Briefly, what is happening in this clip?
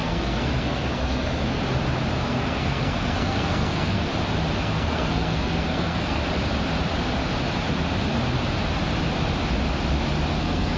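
Rain-swollen river rushing steadily under a bridge, a continuous heavy water noise, with a low rumble underneath that rises and falls.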